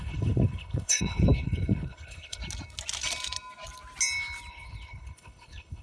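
Small chicks peeping faintly while a wind chime rings out twice, once about a second in and again near the middle, over a low rumble on the microphone.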